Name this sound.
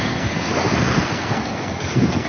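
wind noise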